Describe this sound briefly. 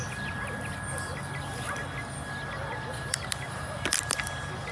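Outdoor ambience: faint bird chirps over a steady low hum of street traffic.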